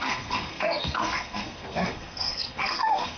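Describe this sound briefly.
Dogs barking repeatedly in short sharp barks.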